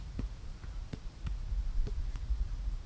wind, volleyball, basketball, park, talking